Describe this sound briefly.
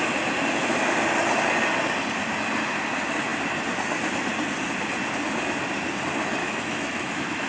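Freight locomotive horn sounding several blasts.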